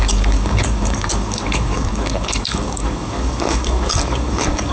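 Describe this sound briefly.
Close-miked chewing and crunching of a pickled gherkin, with many irregular wet mouth clicks.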